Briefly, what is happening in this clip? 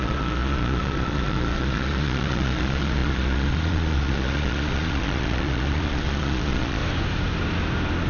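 Motorcycle engine running steadily under a constant rush of noise, heard from the rider's position.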